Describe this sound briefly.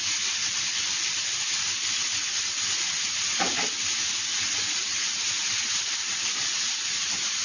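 Sliced bitter gourd, tomato and onion sizzling steadily in oil in a nonstick frying pan while being stirred with a wooden spatula, which knocks and scrapes against the pan now and then.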